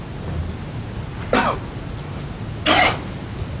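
A person coughing twice, two short sharp coughs about a second and a half apart, over a low steady room hum.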